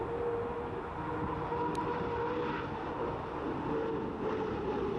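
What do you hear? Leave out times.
Unlimited hydroplane's Lycoming T55 gas-turbine engine running at speed, a steady howl whose pitch drifts a little as the boat passes.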